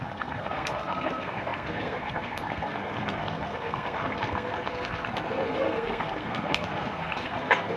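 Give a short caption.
Tengra fish curry boiling in an iron kadai: a faint steady bubbling with scattered small pops.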